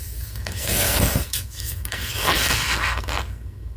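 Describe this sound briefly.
A picture book's paper page being turned.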